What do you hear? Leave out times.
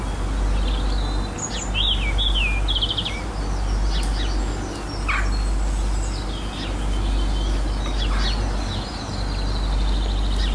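Birds chirping on and off in the background over a steady low rumble.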